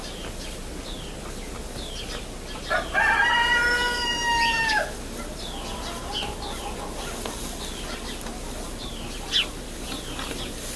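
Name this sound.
rooster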